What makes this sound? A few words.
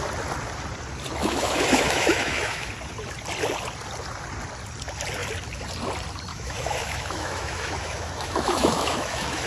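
lapping waves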